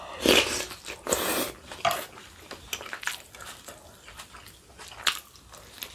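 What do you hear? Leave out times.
Close-miked eating sounds: a spoon clinking and scraping in a stone soup bowl, and kimchi being chewed and crunched, in many short irregular clicks and crunches.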